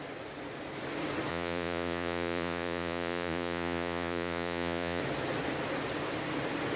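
Heavy rain falling on concrete and runoff water rushing along an open drain channel, a steady hiss that grows louder about half a second in.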